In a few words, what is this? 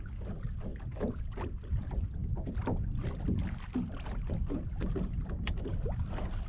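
wind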